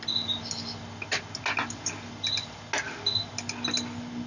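Scattered sharp clicks of a computer mouse and keyboard, the loudest ones between about one and three seconds in, over a faint steady hum.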